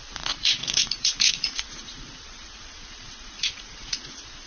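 Small hard clicks of plastic Rubik's cube pieces being pressed and snapped into place on the cube's core: a quick cluster of clicks about half a second in, then two lone clicks near the end.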